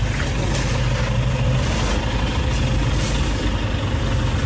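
Steady low rumble of an idling engine, with a few faint clicks and rustles over it.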